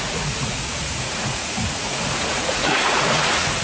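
Steady low hiss with a faint low hum: background room tone with no distinct event, and a faint short sound about three seconds in.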